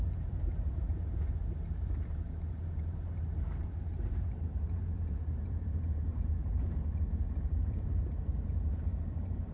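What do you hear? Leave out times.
Steady low road and engine rumble heard from inside a vehicle's cab at highway speed.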